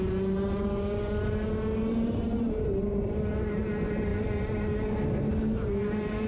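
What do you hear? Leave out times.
Onboard sound of a 125cc two-stroke TAG racing kart engine at full throttle.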